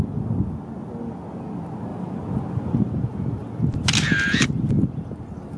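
Contax 645 medium-format film camera taking a shot about three and a half seconds in: the shutter fires and the built-in motor winds the film on with a short whirring whine of about half a second.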